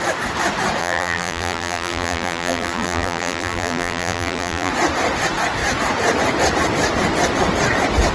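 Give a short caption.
Folding hand saw cutting through a log, with steady back-and-forth rasping strokes of the blade in the wood.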